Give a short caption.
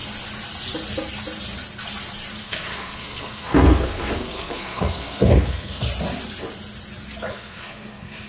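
Kitchen tap running into a sink while a frying pan is rinsed out, with a few clunks of the pan.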